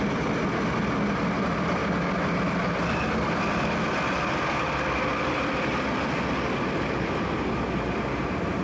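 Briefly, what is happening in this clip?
Passing train: a DD51 diesel-hydraulic locomotive's engine sound, deep enough to be felt in the gut, gives way to 35-series passenger coaches rolling steadily past.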